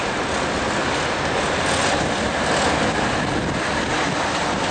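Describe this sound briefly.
Vintage PCC streetcar running past on its rails, over a steady wash of city traffic.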